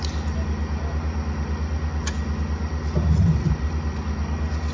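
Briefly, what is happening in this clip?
A motor running with a steady low hum and a fast, even pulse.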